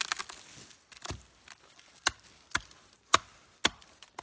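A knife being batoned through a log: a wooden stick knocks on the spine of the blade about seven times, irregularly and roughly half a second apart, driving it into the wood. A short crackle of splintering wood comes just before the first knock.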